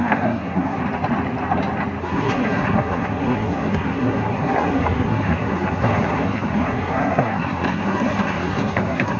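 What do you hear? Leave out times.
Tata Hitachi 210 excavator's diesel engine running steadily under hydraulic load.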